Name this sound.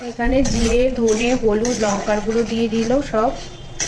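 frying pan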